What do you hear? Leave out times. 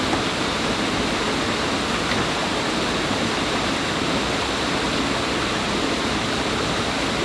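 Rocky forest stream rushing and splashing steadily, like a small waterfall, with a few faint knocks now and then.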